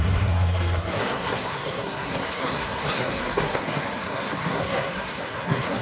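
Muddy river water rushing and splashing around wading elephants. A low steady hum runs underneath and cuts off about a second in.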